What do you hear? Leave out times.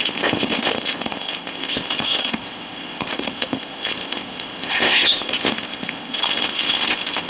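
Birds pecking at scattered seed: a dense, irregular patter of small taps and clicks.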